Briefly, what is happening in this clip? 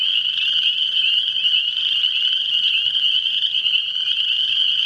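A dense chorus of many small frogs calling together, a high-pitched, unbroken wall of calls that holds steady with no pauses.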